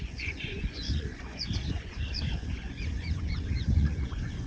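Many small birds chirping, with short high calls overlapping throughout, over a faint low rumble.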